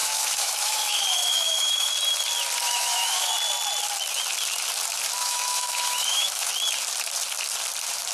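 A concert audience applauding steadily, with several long shrill whistles over the clapping. The applause eases a little in the second half.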